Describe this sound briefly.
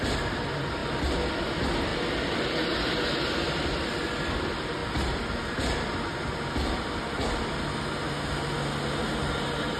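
Class 390 Pendolino electric train pulling slowly out past the platform: a steady running rumble and hum, with sharp knocks that mostly come in pairs as its wheels pass over rail joints.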